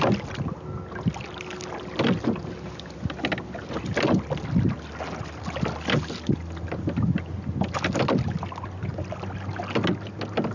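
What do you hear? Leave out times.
A wooden rowboat being rowed with a pair of oars.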